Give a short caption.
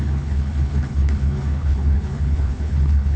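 Low, steady rumble of a freight train rolling past, heard through window glass.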